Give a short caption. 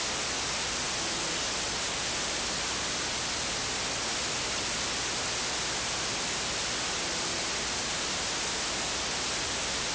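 Loud, steady hiss of static-like noise that covers the whole sound range and never changes, with no other sound standing out from it.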